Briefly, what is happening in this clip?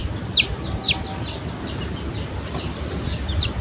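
Newly hatched chicken chicks peeping.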